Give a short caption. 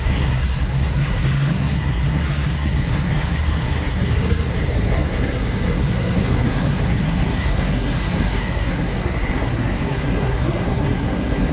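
Kato Mitsubishi mobile crane's diesel engine running as the crane drives along a street, heard from inside the cab as a steady low engine drone.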